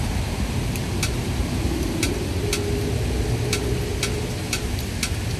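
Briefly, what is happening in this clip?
Steady low rumble of city background noise.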